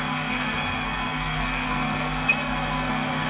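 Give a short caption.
Steady hum of a running continuous inkjet printer, its pump and fan going as it starts its shutdown sequence.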